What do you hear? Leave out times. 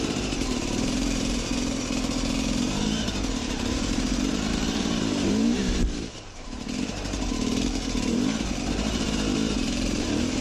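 Sherco Six Days enduro motorcycle engine revving up and down as it is ridden through a shallow rocky stream, with water splashing from the wheels.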